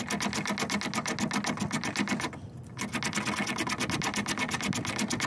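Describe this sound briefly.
Rapid, even scraping of fatwood (resin-rich pine knot) with the edge of a broken beer-bottle shard, shaving it into fine dust for tinder. The strokes run in quick bursts.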